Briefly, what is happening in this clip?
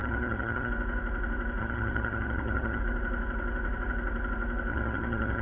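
Motorcycle engine running steadily at an even speed, with a strong low rumble beneath it.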